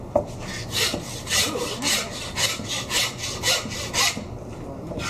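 Hand meat saw (a bow-frame butcher's bone saw) cutting through a pork shoulder in quick back-and-forth strokes, about three a second. The strokes start about a second in and pause shortly before the end.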